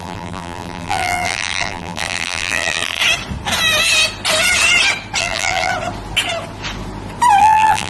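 Asian small-clawed otter squealing for food while being hand-fed: a string of about seven high, wavering squeaks in quick succession, the last one the loudest.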